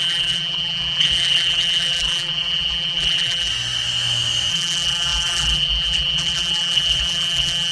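Bench grinder running with a steady hum and high whine while the teeth of a brass-brazed cast iron gear are held against its wheel to dress off nicks and burrs. This gives a rasping hiss that comes and goes several times, mostly in the first two-thirds.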